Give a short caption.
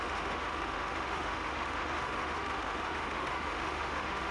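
Tractor engine running steadily with an even pulse.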